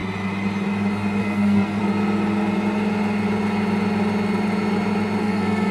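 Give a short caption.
Electric micro loader's motor and hydraulics running under strain, a steady electric whine over a hum.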